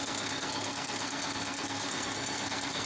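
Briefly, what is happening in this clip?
Detroit Diesel 8V71 two-stroke V8 diesel in a 1968 MCI 5A coach idling steadily with an even pulse, its valves and injectors freshly adjusted.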